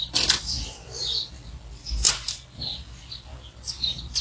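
A single sharp click about two seconds in, among a few faint small clicks and rustles, over quiet car-interior background.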